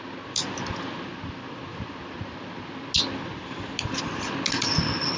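Computer keyboard keystrokes: single sharp key clicks about half a second in and past the middle, then a quick run of several clicks near the end.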